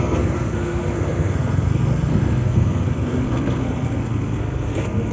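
Honda ADV 160 scooter's single-cylinder engine running steadily at low speed, with other motorbike engines close by. A couple of short clicks about five seconds in.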